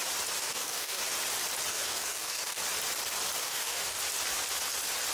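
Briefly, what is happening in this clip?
Rain falling steadily: an even hiss with the sharp ticks of single drops scattered through it.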